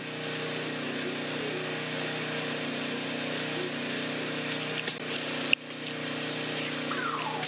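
An engine running steadily at one constant speed, a low even hum. A sharp click comes just after the start and another about five and a half seconds in.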